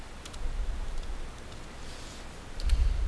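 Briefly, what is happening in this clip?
A handful of sharp computer mouse clicks at irregular intervals, with dull low thumps underneath.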